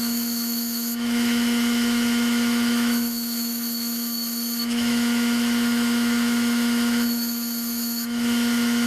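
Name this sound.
bench grinder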